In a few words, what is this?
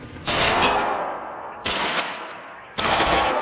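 pistol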